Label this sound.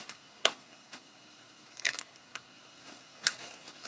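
egg cracking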